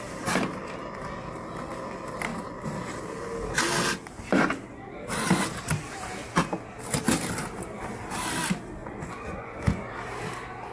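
Scattered knocks, taps and a brief scrape as a handmade board box and its hinged door are handled and a card is put inside, the sharpest knock a little under four and a half seconds in.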